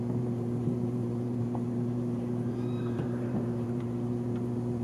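Steady low electrical hum, with a few faint scattered ticks.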